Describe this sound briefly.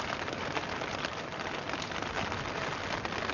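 Steady, even rushing noise of stormy surf and rain, with a low rumble underneath and no distinct events.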